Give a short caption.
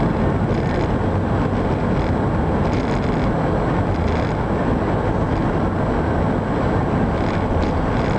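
Steady running noise of a car heard from inside the cabin, its tyres rolling on a snow-covered road.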